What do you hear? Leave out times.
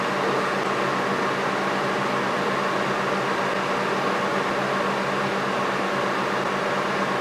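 Steady hum and hiss of running equipment, even and unchanging throughout.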